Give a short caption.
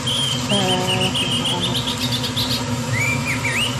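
Small birds chirping and trilling again and again, short rising and curling calls, over a steady low hum.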